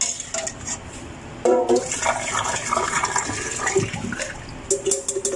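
Hot potato-cooking water being poured out of a pot into a sink: a steady splashing pour that begins suddenly a little under two seconds in and lasts about three seconds.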